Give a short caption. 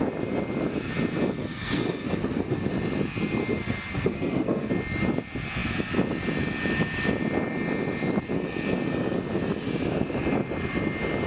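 Twin rear-mounted turbofan engines of a Swiss air-ambulance Bombardier jet at takeoff power during its takeoff roll. The engine noise is steady, with a high whine held on top.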